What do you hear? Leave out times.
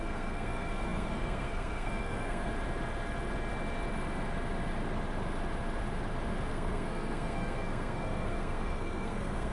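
Coast Guard helicopter in flight, heard from inside the cabin: loud, steady engine and rotor drone with a constant high whine.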